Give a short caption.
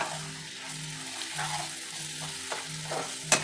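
Chicken pieces frying in oil in a non-stick kadai with a steady sizzle, while a plastic spatula stirs them, scraping and knocking against the pan several times.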